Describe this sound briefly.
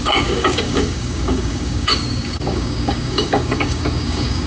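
Light metal clinks, taps and rubbing as a leaf-spring U-bolt and its plate are fitted and the nuts are started on the threads by hand, over a steady low hum.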